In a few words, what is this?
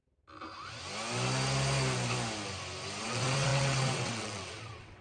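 propeller motor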